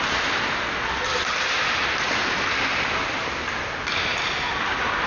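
Ice hockey play: skate blades scraping across the ice, with several sharp clacks of sticks and puck, the clearest about one and a half seconds in and again around four seconds in.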